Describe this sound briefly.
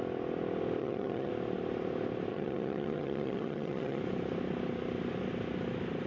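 Werden P-127 single-tone rotating warning siren, with a collapsed intake, winding down.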